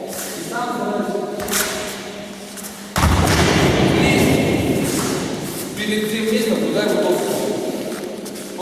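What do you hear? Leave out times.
A person being thrown and landing on the gym mats.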